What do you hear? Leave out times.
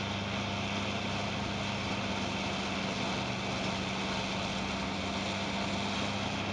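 Vermeer HG4000TX horizontal grinder running steadily under load while regrinding material. Its diesel engine and grinding mill make an unbroken low hum under a dense, even roar.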